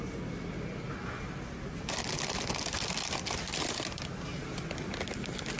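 Plastic cookie packages crinkling and rustling as they are handled and pulled off a shelf, a run of irregular sharp crackles starting about two seconds in, over a low steady rumble.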